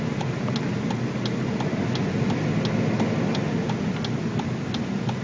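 Car turn-signal indicator clicking at an even, steady pace inside the cabin, over the low hum of the car running.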